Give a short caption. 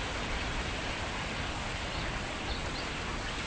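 Steady outdoor rushing hiss, water-like, holding an even level throughout, with faint short high chirps now and then.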